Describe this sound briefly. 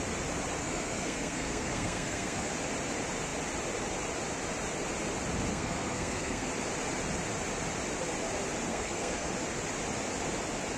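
Steady rush of a fast-flowing, rain-swollen muddy river.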